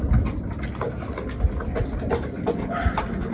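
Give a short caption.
Two Cane Corsos eating from stainless steel bowls: chewing and snuffling, with irregular clicks and low knocks as they work at the bowls.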